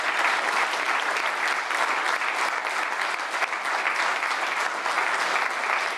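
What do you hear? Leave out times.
An audience applauding steadily, with many hands clapping at once.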